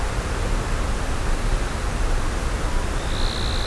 느랏재 계곡 5월 Neuratjae Valley midnight (late May)
강원도, 대한민국, 24 May, 23:30